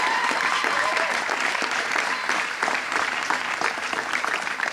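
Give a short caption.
Audience applauding.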